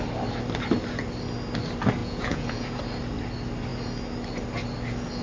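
Husky puppy at play with a plush toy on a tiled floor: three short sounds about a second apart near the start, the first the loudest, then only a steady low hum.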